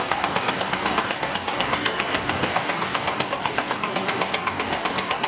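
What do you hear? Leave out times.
Hydraulic breaker hammer on a Caterpillar 345D L excavator pounding reinforced concrete in a fast, steady stream of blows. The excavator's engine runs beneath the hammering.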